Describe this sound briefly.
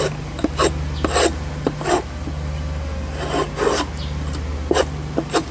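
Metal spatula scraping the wooden floor of a beehive's bottom drawer to clear out debris: a run of quick, irregular scraping strokes, metal on wood.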